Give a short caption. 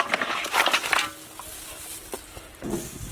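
Raw chicken pieces tipped from a steel bowl into a large steel pan.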